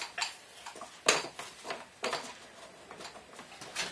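Irregular light clicks and knocks of someone handling things and moving about, the loudest about a second in.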